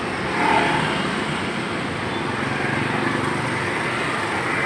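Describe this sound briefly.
Road traffic noise from engines running on the street.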